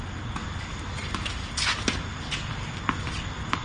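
Tennis ball bounced on a hard court before a serve: a string of sharp knocks about one every two-thirds of a second, the loudest about two seconds in, over a steady low hum.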